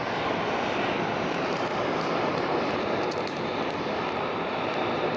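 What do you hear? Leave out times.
Electric heat gun blowing a steady stream of hot air onto old laminate to soften its glue so it can be peeled off, with scattered light ticks.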